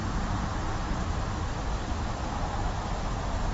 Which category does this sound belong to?
Soundscapes > Nature